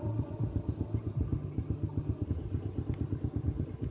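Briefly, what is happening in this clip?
Small motorbike engine running steadily at an even, low cruising speed, heard up close from on board the bike.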